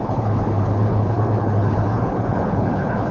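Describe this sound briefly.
Ilyushin Il-76's four turbofan engines on final approach to landing: a steady jet rumble.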